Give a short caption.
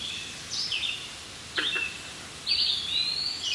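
Songbirds singing in a busy chorus, many short chirps and whistled notes overlapping without a break, over a faint low background rumble.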